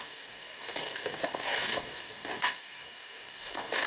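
Hard plastic and metal parts of a solar garden stake light clacking as they are handled and set down on a table: a few separate sharp knocks, the loudest a little past halfway, with light rustling in between.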